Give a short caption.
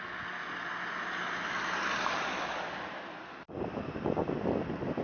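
Vehicle tyres on a wet road.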